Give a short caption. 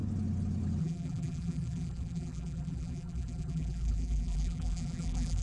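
1989 Ford Mustang LX's 302 V8 with straight headers, heard from inside the cabin while driving.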